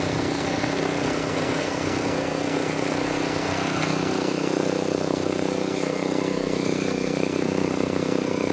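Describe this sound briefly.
Earthquake Victory rear-tine tiller's Viper engine running steadily under load, its tines digging a first pass through hard, grassy ground.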